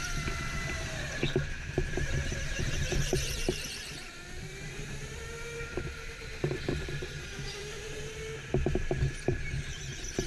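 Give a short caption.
Go-kart lapping a track: its motor whine climbs in pitch along the straight and drops into the turns, while the tyres squeal through the corners in a few short spells. There are scattered sharp knocks as the kart runs over the track.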